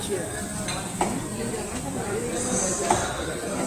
Soundscapes > Urban
Esta caminata dentro del Mercado de la Sierra, un mercado con mucha historia que surge en 1970. Sonidos típicos de un día común de la semana. Se escuchan sonidos de tacos, taquerías, taqueros, licuados, personas conversando tanto adultos como niños jugando. Audio realizado por Dalia Velazquez. This walk through the Mercado de la Sierra, a market steeped in history that opened in 1970. Typical sounds of an ordinary weekday. You can hear the sounds of tacos, taquerias, taqueros, smoothies, and people chatting, both adults and children playing. Audio by Dalia Velazquez